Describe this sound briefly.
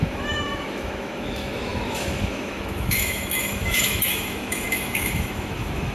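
Kitten meowing.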